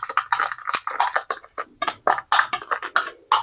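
A utensil stirring dry seasonings (onion powder, garlic powder, salt and black pepper) in a small bowl: quick, irregular scraping and clicking strokes, about four a second.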